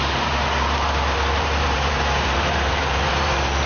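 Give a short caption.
Tracked hydraulic excavators' diesel engines running steadily on a demolition site.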